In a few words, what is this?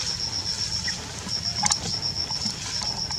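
insect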